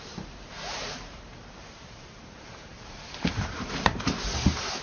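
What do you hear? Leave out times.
Handling sounds of someone moving through clutter: scattered knocks and clunks with rustling, as a cardboard box is pulled from among clothes in a closet.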